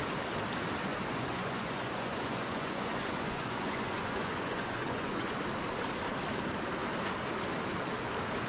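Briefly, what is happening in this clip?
River water flowing over rocks, a steady noise of running water, with one brief louder bump late on.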